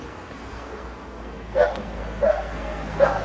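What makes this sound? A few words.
dog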